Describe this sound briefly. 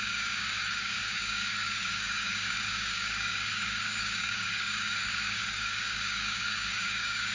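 Diamond DA-40 NG light aircraft in flight: its turbo-diesel engine and propeller run at a constant power setting, a steady drone with several held tones and no change in pitch.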